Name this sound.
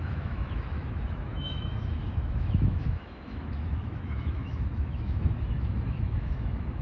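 freight train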